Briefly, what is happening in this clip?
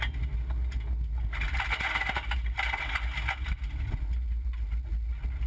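Opel Corsa B rally car's engine heard from inside the cabin under hard acceleration, its pitch rising through the revs and dropping back at each gear change, over a steady low rumble.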